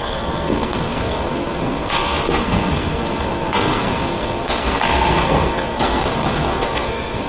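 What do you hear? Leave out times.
Badminton racquets striking a feather shuttlecock during a doubles rally.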